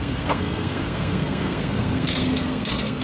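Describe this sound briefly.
Crackling and rustling of dry leaf litter and twigs being handled at the base of a sapling.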